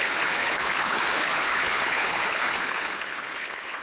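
Applause from many people clapping, fading away near the end.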